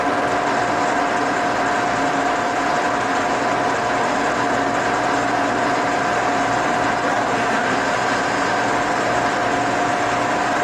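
Cincinnati No. 5 vertical milling machine running under power, its 25 HP drive giving a steady mechanical whine that holds constant throughout.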